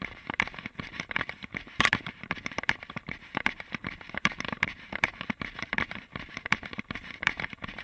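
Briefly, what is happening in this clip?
Continuous crackling and clicking from a camera jostled with every stride of a runner on a grass and dirt trail, mixed with footfalls.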